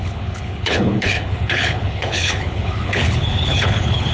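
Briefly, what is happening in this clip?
Metal spoon and fork clinking and scraping against a dinner plate as the last rice is gathered up, a scattered run of short sharp clicks over a steady low background hum.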